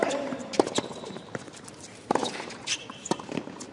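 Tennis ball being served and rallied on a hard court: a series of sharp racket hits and ball bounces, one about every second or less.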